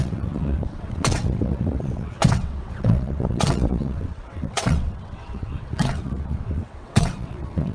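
Marching pipe band's drums beating a slow, steady march beat: a loud, sharp strike with a deep thump about every second and a quarter, with a few lighter hits between.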